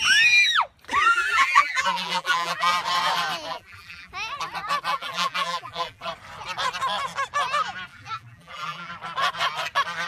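Several domestic white geese honking over and over in dense, overlapping calls, with a short lull about three and a half seconds in.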